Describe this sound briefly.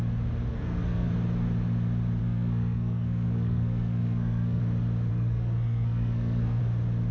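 Cessna 310's twin piston engines and propellers droning steadily on final approach, heard from inside the cockpit. The low hum holds an even pitch throughout, with a light rush of air noise over it.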